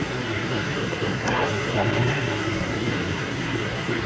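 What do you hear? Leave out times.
CNC lathe running with its spindle turning, a steady machine hum with a few held tones.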